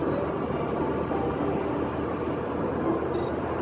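Steady running and road noise of a vehicle travelling along a paved road, with wind.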